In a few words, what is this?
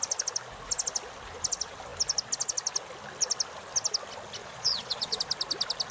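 nuthatch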